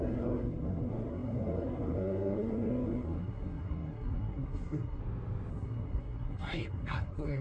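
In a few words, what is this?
car engine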